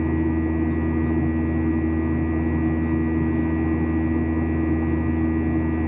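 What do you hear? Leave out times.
Boeing 737-900ER's CFM56-7B turbofan engines running steadily in flight, heard inside the cabin as a constant drone with a few steady humming tones over an even rush of air.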